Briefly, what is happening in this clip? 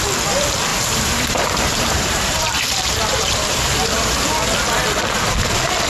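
Floured chicken pieces frying in a pan of hot oil over a wood fire.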